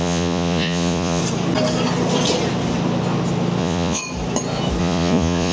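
A metal spoon clinking against a ceramic soup bowl as soup is stirred and scooped: a few sharp clinks, the loudest about four seconds in, over a steady low background hum.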